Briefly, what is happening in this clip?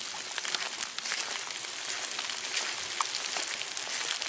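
Steady rain falling in woodland, with many separate sharp drop taps on wet leaves.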